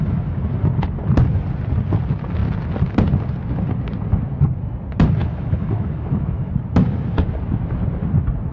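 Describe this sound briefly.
Aerial fireworks going off.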